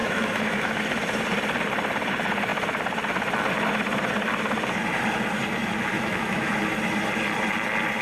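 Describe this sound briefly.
SH-3H Sea King helicopter hovering: steady rotor and turbine noise with a low hum.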